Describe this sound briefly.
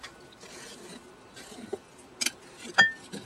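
Kitchen knife clicking and scraping against the rim of a glass pot lid as it cuts a circle of rolled dough.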